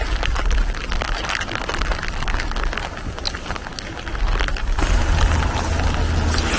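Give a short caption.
Light rain pattering.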